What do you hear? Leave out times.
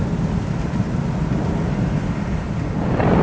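Thunderstorm with steady rain and rolling thunder.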